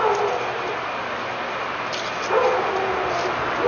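A dog whining in three drawn-out, slightly falling calls, the last one short.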